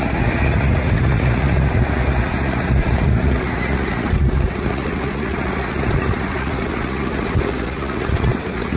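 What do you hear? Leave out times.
Harley-Davidson chopper's V-twin engine running as the bike is ridden.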